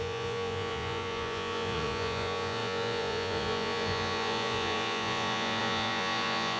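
A motor running steadily at one constant pitch, growing slightly louder.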